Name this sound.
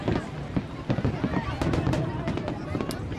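fireworks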